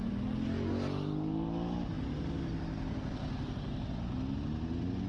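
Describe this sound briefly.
A motorcycle ridden at speed, with a heavy rush of wind and road noise.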